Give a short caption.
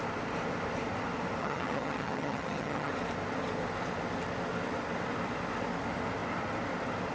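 Steady rushing noise of an electric blower or fan running without a break, with a constant hum.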